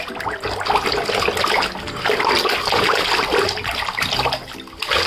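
Water splashing and sloshing in irregular splashes as a hand swishes through a shallow paddling pool, rinsing a plastic toy excavator.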